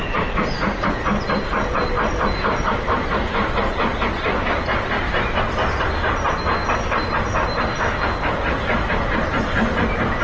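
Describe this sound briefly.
BR Standard Class 9F 2-10-0 steam locomotive 92203 "Black Prince" working under steam, its chimney exhaust beating in a steady rhythm over a hiss of steam, growing louder as it approaches.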